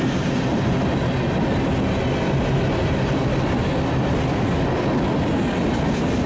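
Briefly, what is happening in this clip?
A Union Pacific freight train's covered hoppers and tank cars rolling past at close range, a loud, steady wheel-and-rail noise.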